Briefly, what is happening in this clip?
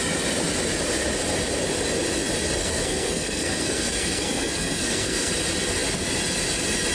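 Freight train of tank cars rolling past close by: a steady, unbroken rumble of steel wheels on rail.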